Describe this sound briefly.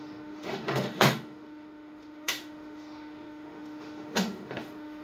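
Plastic quick-release bar clamps being loosened and taken off a wooden axe handle, with tools set down on a metal workbench.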